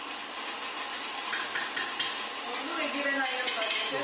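A spoon clinking and scraping against a bowl and plate while food is stirred and dished up, with a few sharp clicks about one and a half seconds in and again near the end, over a steady hiss.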